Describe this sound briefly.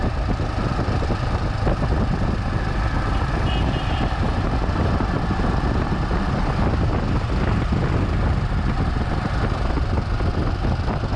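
Royal Enfield Himalayan's single-cylinder engine running while the motorcycle is ridden, mixed with wind rush on a camera microphone.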